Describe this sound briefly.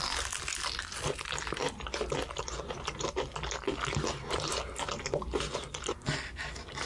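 Crunching and chewing of crispy fried chicken drumsticks as several children bite and eat, with wet mouth sounds between the crackly bites.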